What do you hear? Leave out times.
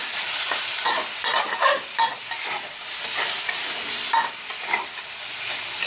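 Minced pork and red curry paste sizzling in an oiled metal wok as a metal spatula stirs and scrapes it, with irregular sharp clinks of the spatula against the pan.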